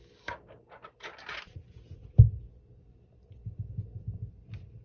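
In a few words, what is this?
screen protector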